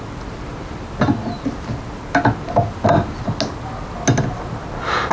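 Windscreen wiper blade being fitted to its wiper arm: a series of light, irregular plastic clicks and knocks as the blade's adapter is handled and clipped onto the arm's hook.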